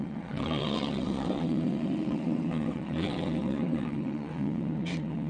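Alfa Romeo 4C's turbocharged four-cylinder engine running, with a brief rev rising about half a second in. The sound cuts off abruptly at the very end.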